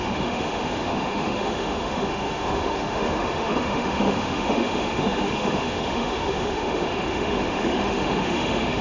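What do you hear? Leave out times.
East Coast passenger train's coaches running past close alongside the platform.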